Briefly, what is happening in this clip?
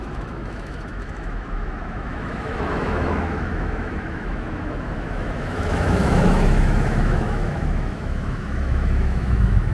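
Street traffic.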